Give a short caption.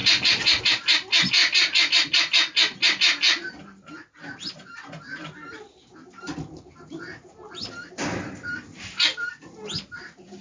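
Birds calling.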